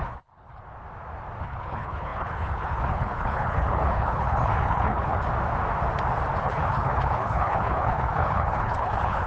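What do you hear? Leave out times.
Steady outdoor background noise by a lake, an even rushing hiss with no clear single source.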